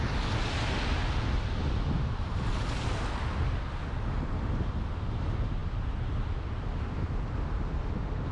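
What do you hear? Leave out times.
Wind buffeting the microphone from a moving car, a steady low rumble.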